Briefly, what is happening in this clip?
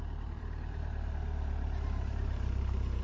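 Pickup truck engine running at low speed, a steady low hum that grows louder as the truck draws close.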